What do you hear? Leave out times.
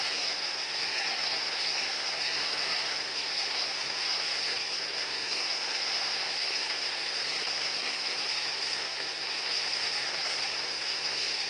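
Rain falling steadily: an even, unbroken hiss of water.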